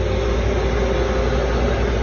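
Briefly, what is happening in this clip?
Koi pond filtration system running: a steady mechanical hum with water churning through the aerated moving bed biological filter.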